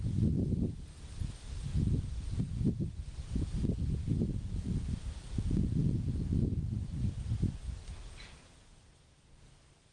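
Wind buffeting the microphone: a loud, gusty low rumble that swells and falls irregularly, then dies away near the end.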